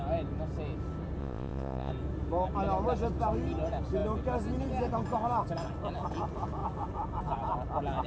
Square du Vert-Galant, Paris, France - Tourists and sun
Spanish tourist are drinking beers and enjoy the sun. A tramp is dredging german girls.